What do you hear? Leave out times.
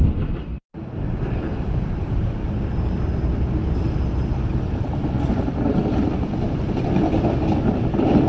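Passenger train running through the station.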